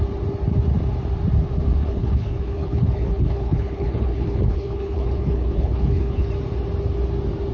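Diesel freight locomotive approaching from a distance, its engine a low rumble with a steady hum, mixed with wind buffeting the microphone.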